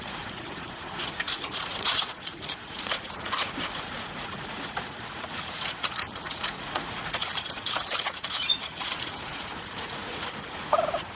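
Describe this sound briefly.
Hand tools clicking and clattering against metal brake-line fittings and tubing as brake lines are fitted.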